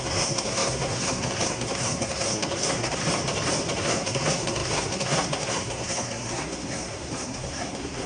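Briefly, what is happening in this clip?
A roll-to-sheet paper cutting machine running, its cross-cutter knife clacking in a fast, even rhythm at about 140 cuts a minute over the steady running noise of the rollers and drive.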